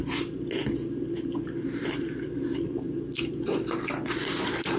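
Close-up sounds of a person eating cottage cheese and cherry tomatoes with a spoon from a paper bowl: chewing with sharp wet clicks now and then, over a steady low hum.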